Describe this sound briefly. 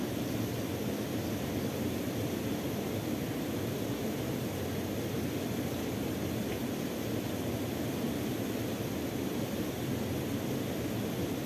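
Steady rush of water from a small waterfall pouring over a weir into a river pool.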